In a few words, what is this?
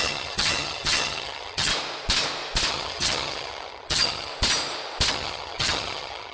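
gunshot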